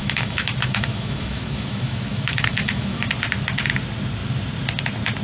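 Typing on a computer keyboard: several short runs of quick keystroke clicks separated by pauses, over a steady low hum.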